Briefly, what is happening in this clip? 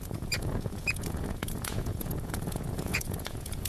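Mouse squeaking.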